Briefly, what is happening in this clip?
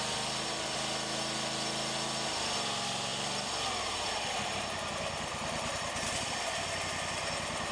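Lawn tractor's Kohler Courage two-cylinder engine catching at once on full choke, now that the choke cable is adjusted, and running steadily.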